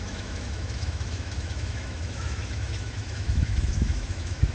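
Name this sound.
rumble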